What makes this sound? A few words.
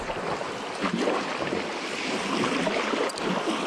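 waves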